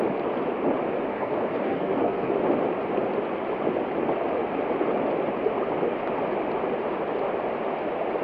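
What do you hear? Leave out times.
Small shallow stream running over rocks: a steady rush of flowing water.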